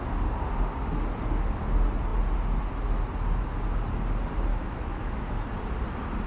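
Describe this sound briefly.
Steady city traffic noise from vehicles on the elevated highway overhead and the street below, a constant low rumble with no single vehicle standing out.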